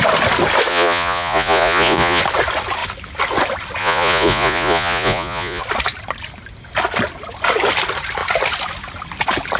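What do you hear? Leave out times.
A Labrador wading and splashing through a shallow stream, water sloshing and trickling around its legs.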